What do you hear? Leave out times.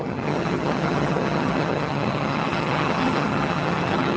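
Steady, rumbling outdoor noise with no words or distinct events, heaviest in the low end.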